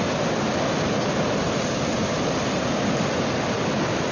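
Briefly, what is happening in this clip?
Big Thompson River in flood, pouring over and off the edge of a submerged road bridge: a loud, steady rush of water that never lets up.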